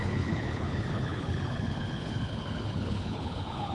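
521 series electric train's traction motors and inverter whining as it brakes to a stop at the platform, several tones falling slowly in pitch over a low rumble.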